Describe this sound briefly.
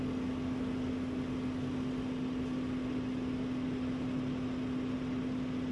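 Heavy equipment engines running with a steady drone and a constant hum as a telehandler forklift crawls up the tilted bed of a rollback truck.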